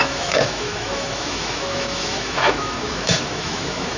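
Light knocks and clinks of small ceramic bowls being handled and set down on a tabletop while cornstarch is tipped into a plastic mixing bowl, about four short sounds in all, two near the start and two near the end.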